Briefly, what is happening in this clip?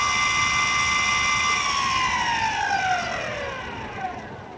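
Benchwheel 1800W dual-motor electric skateboard's hub motors spinning the wheels freely with the board upside down.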